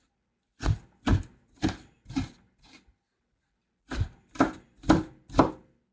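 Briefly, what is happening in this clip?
Kitchen knife chopping onions finely on a cutting board.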